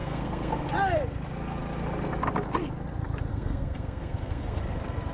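Steady low rumble of a motor vehicle's engine running as it follows a bull-drawn race cart, with one falling shouted call about half a second in.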